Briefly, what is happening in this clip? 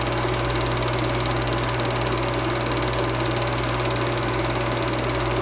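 Super 8 film projector running: a steady motor hum and mechanical whir that holds even throughout.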